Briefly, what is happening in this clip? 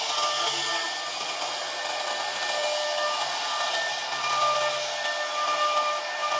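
CNC router spindle whining steadily as its profile bit cuts grooves in a wooden panel, a hiss of cutting laid over several constant high tones.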